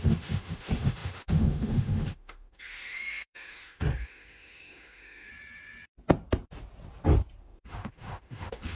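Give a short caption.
Irregular knocks, taps and rubbing from hands cleaning and handling things.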